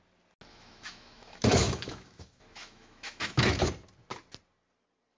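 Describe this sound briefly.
Removed truck engine parts, among them the composite intake manifold, dropped into a plastic bucket: three loud clattering thunks.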